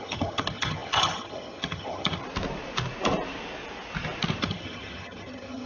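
Typing on a computer keyboard: slow, irregular keystrokes as a word is typed out, the clicks thinning out near the end.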